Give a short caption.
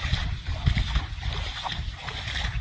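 A hooked fish thrashing at the surface of shallow water, splashing again and again as it is hauled in on a hand line.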